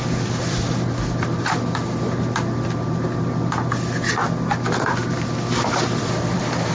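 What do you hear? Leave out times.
Scattered light clicks, taps and rustles of disassembled SKS rifle parts and cleaning gear being handled and set down, a few sharper knocks among them, over a steady low hum.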